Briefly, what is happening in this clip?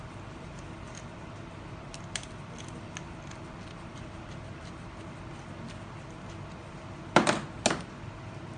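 Chuck key working the small keyed drill chuck of a flex-shaft rotary tool handpiece: scattered faint metal clicks.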